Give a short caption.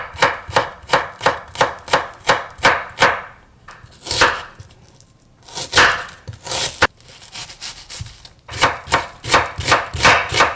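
Kitchen knife chopping green onions and garlic on a wooden cutting board.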